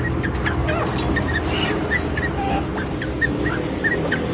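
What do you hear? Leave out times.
Caged crested quail calling with short, repeated high chirps, over a steady low hum.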